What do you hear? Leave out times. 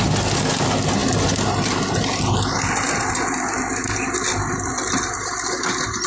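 Mahindra tractor's diesel engine running under load while it drives a rotavator through the soil: a steady, loud low drone.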